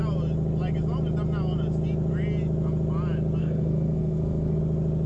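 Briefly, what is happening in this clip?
Peterbilt 379 semi truck's diesel engine running steadily at cruise, heard from inside the cab, with its pitch shifting slightly a couple of times.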